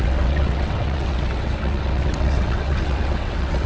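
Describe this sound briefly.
Steady low rumble of a fishing boat's engine with a rushing hiss of wind and water.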